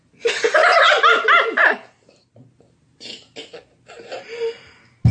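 Laughter: a quick run of repeated bursts lasting about a second and a half, then softer scattered giggles, and two dull low thumps near the end.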